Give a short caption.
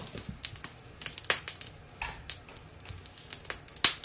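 Wood fire crackling in a fireplace: irregular sharp pops and snaps, coming in quick clusters at times, over a low steady hum.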